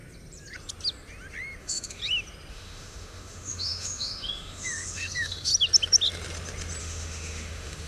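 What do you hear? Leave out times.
Many songbirds chirping and singing in quick overlapping calls.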